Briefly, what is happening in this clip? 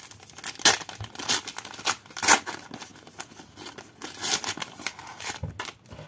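A Turbo Attax trading-card pack wrapper being torn open and crinkled.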